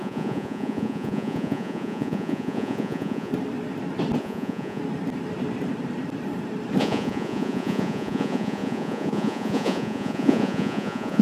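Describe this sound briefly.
Nankai Koya Line electric commuter train running at speed, heard from the driver's cab: a steady running rumble as it picks up speed, with a few sharp wheel clacks over the track.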